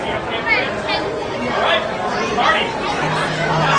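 Crowd chatter: many voices talking over one another in a large, busy hall.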